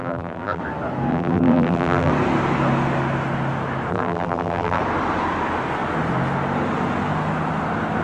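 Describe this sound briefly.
Fire engine responding with a Q mechanical siren wailing and air horns blasting again and again. The siren's pitch rises and falls in long glides.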